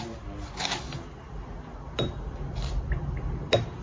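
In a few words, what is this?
milk frother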